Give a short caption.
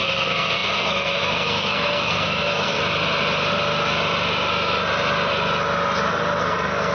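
Diesel farm tractor engine running steadily under heavy load while hauling a fully loaded sugarcane trolley, its pitch wavering slightly.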